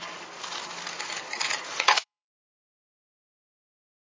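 Scissors cutting through folded card stock: soft rustling with small snipping clicks for about two seconds, after which the sound cuts off abruptly into dead silence.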